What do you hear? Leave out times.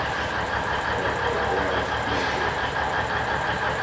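Alishan Forest Railway diesel locomotive idling steadily with an even engine throb.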